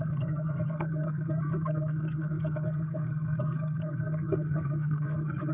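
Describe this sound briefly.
A steady low hum of a running machine, unchanging, with a faint irregular flutter over it.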